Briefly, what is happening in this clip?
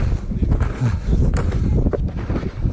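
Wind buffeting the microphone, a heavy uneven low rumble, over crunching snowshoe steps in snow.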